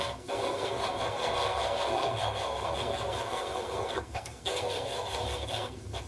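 Cordless nail drill with a metal sanding bit running at low speed against a dip-powder nail, giving a faint continuous grinding that breaks off briefly a few times.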